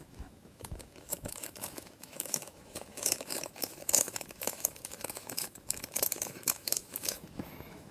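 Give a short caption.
Wrapping on a small package being torn open and crinkled by hand, in irregular clusters of crackling.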